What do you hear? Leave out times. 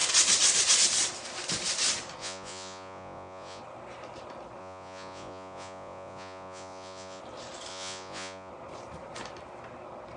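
A wad of tissue paper rubbed in fast circles over metallic leaf on a bumpy hot-glue cross, burnishing the leaf into the glue.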